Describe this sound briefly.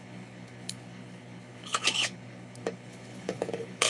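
Plastic housing parts of a Makita M693D impact driver being handled and fitted together by hand: scattered clicks, taps and knocks.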